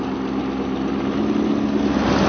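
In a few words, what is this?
diesel engine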